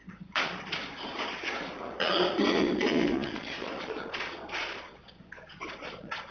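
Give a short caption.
Meeting-room handling noise.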